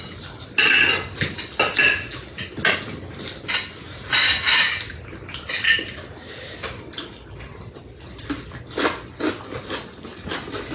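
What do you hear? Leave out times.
Chopsticks and dishes clinking and tapping on plates and bowls during a meal, with chewing between. The clinks come scattered and irregular.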